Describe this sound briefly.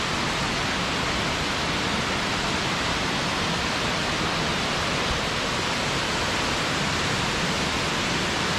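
Yudaki waterfall, a broad cascade sliding down a long rock slope, making a steady rush of falling water.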